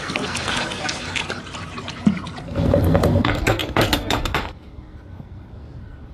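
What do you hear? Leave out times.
Water pouring and the Pangea gecko diet being mixed in a clear cup.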